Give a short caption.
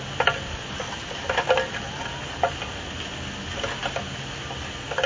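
Metal charcoal chimney of burning coconut charcoal being handled.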